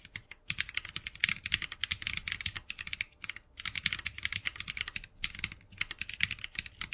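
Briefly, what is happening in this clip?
Fast, continuous typing on a Lily58 Pro split mechanical keyboard fitted with Tribosys 3204-lubed Holy Panda tactile switches, an acrylic plate and case, and ABS DSA keycaps: a dense stream of key clacks, broken by a few short pauses.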